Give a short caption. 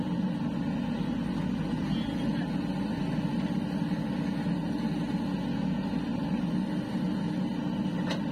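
JCB 3DX backhoe loader's four-cylinder diesel engine running steadily under load while it works its hydraulic backhoe arm.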